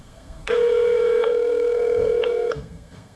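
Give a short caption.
Telephone ringback tone over a phone's speakerphone while the call waits to be transferred.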